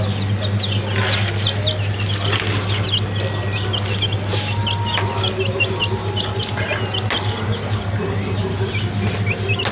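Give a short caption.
Young chickens peeping over and over in short high chirps while they forage, over a steady low hum. A few sharp clicks stand out here and there.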